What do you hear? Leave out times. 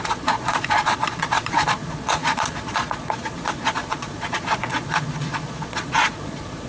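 Razor-blade knife sawing up and down through a block of layered foam: a faint, irregular run of short scratchy strokes and clicks, in clusters with brief pauses.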